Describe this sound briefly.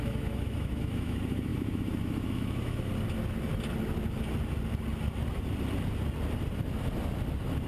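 Touring motorcycle engine running under way, heard from the bike with heavy wind and road rush.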